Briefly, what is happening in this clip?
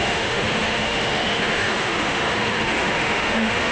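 Steady indistinct chatter of many people, no words clear, over a constant background rush.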